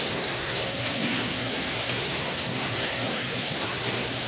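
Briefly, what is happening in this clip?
Mondial 4-litre air fryer running as it preheats: its fan blowing a steady, even hiss with a faint low hum underneath.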